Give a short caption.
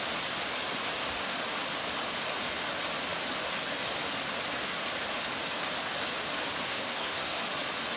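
Small woodland waterfall: water cascading over rocks in a steady, unbroken rush, strong in the hiss range.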